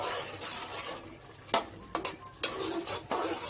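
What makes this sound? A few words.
stirring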